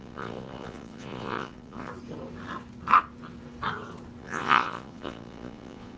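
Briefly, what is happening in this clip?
Basset hound puppies play-fighting, giving many short yips, barks and growls.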